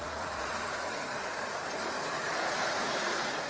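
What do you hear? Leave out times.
H0-scale model trains running on a layout.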